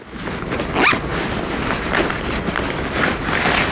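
Backpack zipper being pulled: one loud rasping zip about a second in, then several shorter ones as the bag is handled.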